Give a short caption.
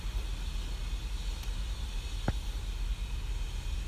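Steady low rumble in the background.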